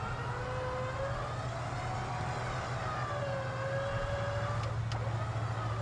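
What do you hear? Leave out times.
Vehicle engines running steadily under a wavering whine that rises and falls and breaks off now and then, with a few sharp clicks, as an SUV stuck in a snowy ditch is pulled out on a tow line.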